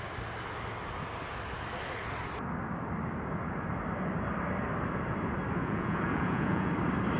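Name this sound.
jet airliner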